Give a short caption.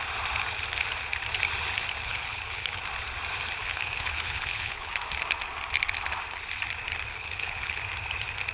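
Kiteboard skimming over choppy water: a steady rushing of water and spray, with many small taps of rain and spray striking close to the microphone.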